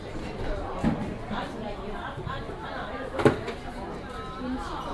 新竹中央市場, Hsinchu City - Traditional markets
Walking in the traditional market inside, Narrow indoor lane
Hsinchu City, Taiwan, 16 January 2017